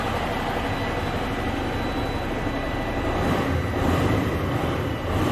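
Rebuilt diesel engine of a Freightliner Columbia truck running on its first start after the rebuild: a steady, heavy rumble that swells a little about three and a half seconds in.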